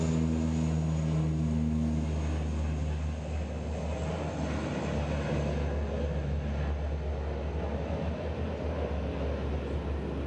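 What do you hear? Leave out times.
Propeller engines of Canadair water-bombing planes droning as they skim the sea to scoop up water: a steady low drone whose pitched tones swell and fade.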